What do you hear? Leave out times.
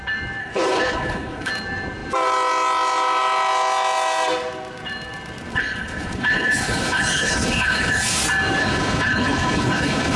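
SD40JR battery-electric locomotive sounding its horn in the long, long, short, long grade-crossing pattern as it approaches the crossing, over the steady ringing of the crossing bells.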